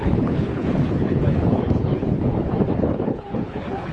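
Swim race ambience: swimmers splashing down the lanes under a steady wash of spectators' voices, with wind buffeting the microphone. The level dips briefly shortly before the end.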